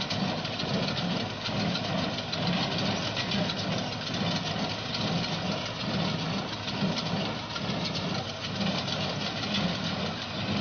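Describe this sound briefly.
T-40 tractor's diesel engine running steadily under load while driving a John Deere 342 small square baler, whose plunger packs the hay with an even, repeating knock.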